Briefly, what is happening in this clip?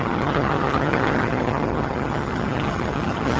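City street traffic: a steady rumble of passing vehicles.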